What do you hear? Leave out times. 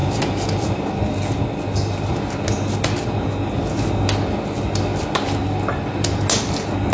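Wet hands patting and pressing sticky minced chicken into a thick patty: soft squelching and scattered light clicks.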